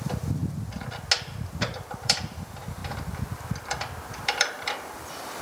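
Irregular metal clicks and knocks, about a dozen, as a leg is fitted and bolted onto a four-frame stainless steel honey extractor, over a low rumble that fades about halfway through.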